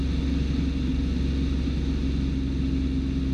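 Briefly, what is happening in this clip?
Cessna 210's flat-six piston engine and propeller running at climb power, a steady drone heard from inside the cabin.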